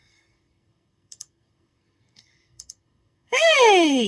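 A few faint, short clicks, like a computer mouse being clicked, spread over the first three seconds. Near the end a loud voice cries out on one long, falling note.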